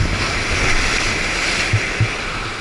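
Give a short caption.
Whitewater rushing and splashing close on the camera as a kayak runs a rapid.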